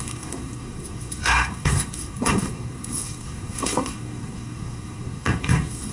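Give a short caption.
Glass pudding jars being set down on a countertop and into a metal tray: a series of about seven short, sharp clinks and knocks.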